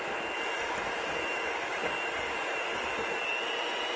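Electric mixer running steadily with a high whine, beating oil and sugar together to cream them.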